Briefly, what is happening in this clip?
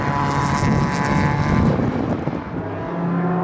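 Historic race cars passing one after another on a circuit at racing speed, their engines revving hard and rising in steps as they shift up through the gears.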